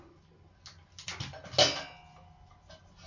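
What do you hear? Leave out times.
Handling clicks and knocks as a 12-volt DC power plug is pushed into the radio.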